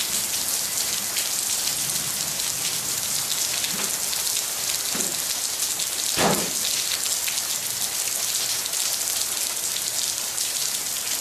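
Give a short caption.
Heavy rain falling steadily, a dense, even hiss of rain on a puddled driveway and grass.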